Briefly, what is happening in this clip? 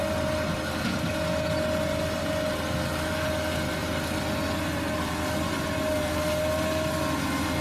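ROPA Tiger 4 sugar beet harvester running while lifting beets: a steady engine drone with the rattle of its lifting and cleaning gear and a wavering whine.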